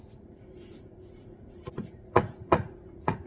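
Plastic spoon pressing and tapping dry stuffing mix down into a glass baking dish: about four sharp knocks in the second half.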